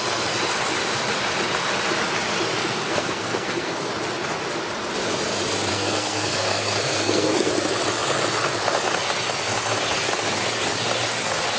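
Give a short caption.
Model train running on a layout: a steady rolling noise from the wheels on the track with a small electric motor humming on and off. The sound changes abruptly a few times.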